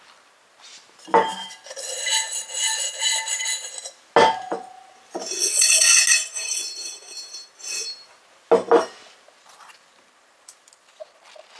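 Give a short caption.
Stainless steel YETI Rambler 12 oz bottle and its parts being handled.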